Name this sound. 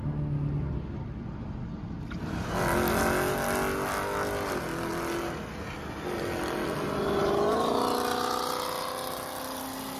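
car engine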